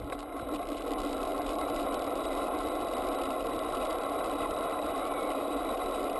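Small bike wheels rolling on a paved footpath at riding speed: a steady, rough rolling rattle that grows louder about half a second in as the pace picks up.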